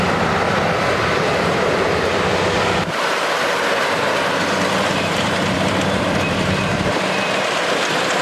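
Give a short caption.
LOVOL RG108 Plus V2.0 crawler-track combine harvester running while it cuts and threshes rice: a steady, dense mechanical din with a constant whine.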